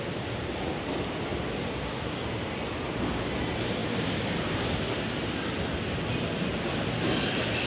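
Electric commuter train rolling into the platform, a steady rush of wheel-on-rail and running noise that grows a little louder toward the end.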